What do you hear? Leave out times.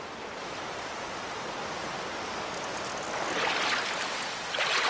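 Fast river water rushing over rocky rapids, a steady rush.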